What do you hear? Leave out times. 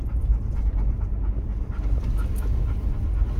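Cabin noise of a four-wheel-drive vehicle crawling over a bumpy, snowy dirt trail: a steady low rumble of engine and tyres, with occasional knocks and jolts from bumps.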